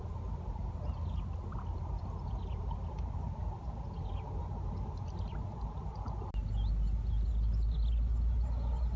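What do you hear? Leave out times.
Outdoor ambience.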